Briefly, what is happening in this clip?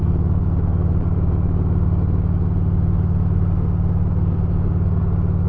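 Harley-Davidson touring motorcycle's V-twin engine running steadily at cruising speed, heard from the rider's seat with a steady rush of wind and road noise.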